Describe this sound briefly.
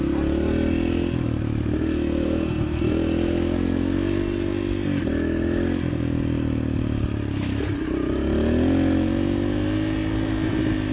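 Yamaha dirt bike's engine running under way, its pitch rising and falling as the throttle is worked.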